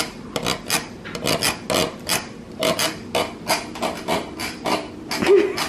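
A utensil scraping canned pumpkin puree out of a metal tin in quick repeated strokes, about three a second, to speed its slow slide out of the can. A short pitched sound stands out near the end.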